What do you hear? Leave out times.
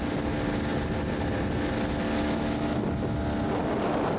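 Speedboat engine running steadily at speed, with wind buffeting the microphone.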